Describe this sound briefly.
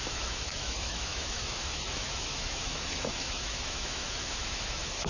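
Steady hiss picked up by a listening microphone down a borehole, broken by about a dozen irregular sharp clicks and knocks.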